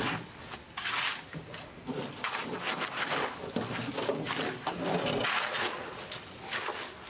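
Steel shovels scraping and crunching into gravel in irregular, repeated strokes.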